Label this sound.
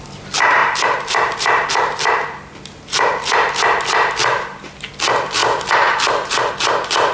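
knife chopping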